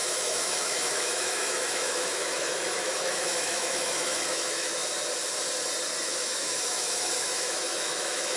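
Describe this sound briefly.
Handheld hair dryer blowing steadily.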